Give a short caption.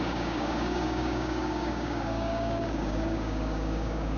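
Backhoe loader's diesel engine running under load, its revs rising and falling again and again as the hydraulics work the bucket, with a few sharp knocks from the bucket and rubble.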